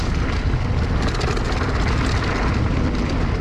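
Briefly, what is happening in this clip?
Wind buffeting an action camera's microphone, mixed with mountain-bike tyres rolling fast over a dirt trail: a loud, steady rumble with a few short knocks from bumps.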